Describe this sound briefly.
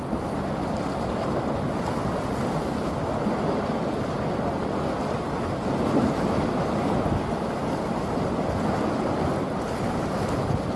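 Steady rushing of wind buffeting the microphone mixed with water washing, as a bulk carrier passes close by.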